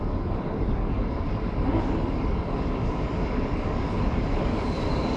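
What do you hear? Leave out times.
NSB electric multiple-unit passenger train arriving at an underground station platform, its rumble growing steadily louder as it comes in, echoing in the tunnel.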